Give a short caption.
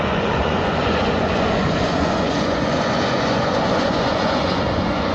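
Airbus A340 jet airliner on low final approach, its four turbofan engines passing close.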